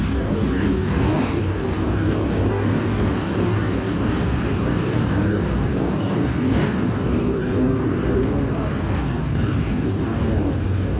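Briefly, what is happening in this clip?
A field of dirt-track modified race cars' V8 engines running at racing speed: a loud, continuous drone whose pitch rises and falls as the cars pass and get on and off the throttle.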